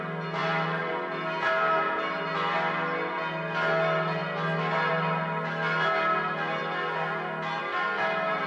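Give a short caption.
Several church bells in a tower ringing together, their strokes overlapping in a continuous peal of many tones.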